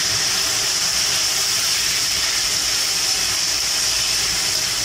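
Pork slices sizzling in a soy-sauce-and-calamansi marinade in a steel wok, a steady hiss, with a few faint ticks from metal tongs turning the meat near the end.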